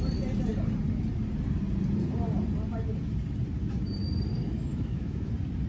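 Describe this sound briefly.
Steady low rumbling background noise with faint voices talking in the background.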